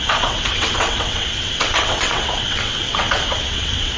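Computer keyboard keystrokes: a handful of irregular, separate key clicks as a short line of code is typed, over a steady background hum.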